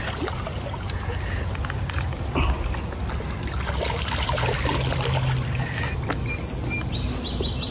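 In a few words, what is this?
fish splashing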